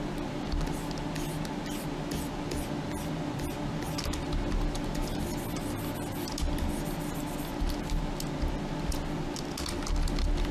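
Irregular clicking of computer keys during desk work at a computer, with a few soft low thumps and a steady low hum underneath.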